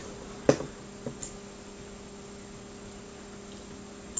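Room tone with a steady low electrical hum and a faint high whine, broken by a few small clicks, the loudest about half a second in.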